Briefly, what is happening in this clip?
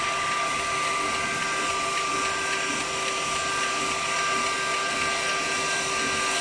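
A KAIBAICEN A3 UV flatbed printer running as it prints on shoes: a steady mechanical hum carrying a couple of steady whining tones from its cooling fans and carriage drive.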